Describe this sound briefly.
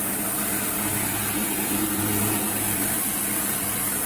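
High-pressure washer running steadily: the pump's hum under the hiss of the water jet from a rotating turbo nozzle spraying brickwork.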